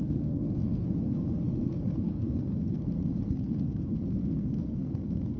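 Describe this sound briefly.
Airliner cabin noise: a steady low rumble of engines and airflow.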